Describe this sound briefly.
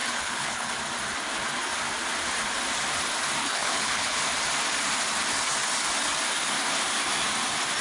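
Lionel post-war electric model steam locomotives and tinplate passenger cars running on three-rail tinplate track: a steady mechanical whir of the motors mixed with the clatter of metal wheels on the rails.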